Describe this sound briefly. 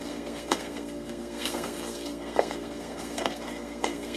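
Wooden spoon stirring thick chocolate brownie batter in a stainless steel saucepan.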